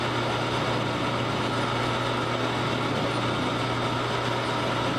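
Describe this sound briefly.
Metal lathe running steadily with a constant motor and gear hum.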